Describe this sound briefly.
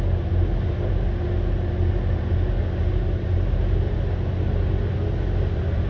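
Class 769 unit's MAN diesel engines running under the floor while the train gathers speed, heard inside the passenger saloon: a steady low rumble with a whine from the traction motors that slowly rises in pitch.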